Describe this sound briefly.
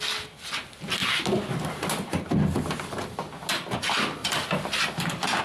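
Gloved hand rummaging inside a washing machine cabinet: irregular knocks, clicks and rustles of plastic and metal parts being handled.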